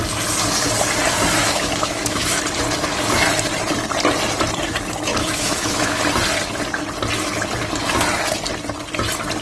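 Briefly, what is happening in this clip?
Chicken masala with cream frying in a pot, sizzling and bubbling steadily.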